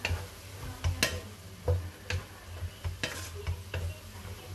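A cooking utensil stirring beans and meat in a pan, knocking and scraping against the pan about ten times at an irregular pace.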